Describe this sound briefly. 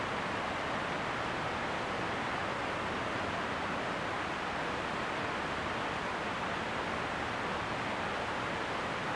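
Steady rush of water churning into an Erie Canal lock chamber as it fills.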